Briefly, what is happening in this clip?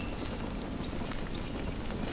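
Brush pile fire of dry branches burning, with scattered sharp crackles and pops over a steady low rumble.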